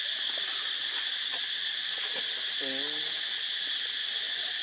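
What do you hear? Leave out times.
Steady, unbroken insect chorus of high-pitched droning, with a few short pitched calls breaking in now and then.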